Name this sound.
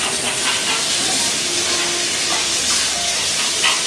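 hiss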